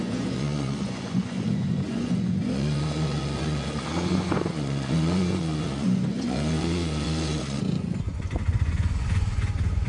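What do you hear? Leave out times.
Engine of a Polaris off-road side-by-side running under way on a dirt track, its pitch rising and falling again and again as the throttle is worked.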